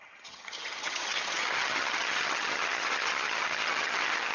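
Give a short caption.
A concert audience bursting into applause after a hush.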